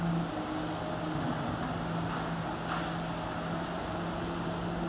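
Long-reach crawler excavator's diesel engine running with a steady hum, over a constant background rush.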